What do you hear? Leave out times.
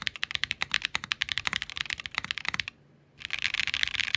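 Fast typing on a KBDFans Tofu60 2.0 mechanical keyboard with lubed Built by Nim (BBN) linear switches, an aluminium plate and plate foam only, in its silicone bowl gasket mount: a dense run of keystrokes broken by a few short pauses. The switches give a slightly crackly sound, which the typist puts down to the switches rather than the board.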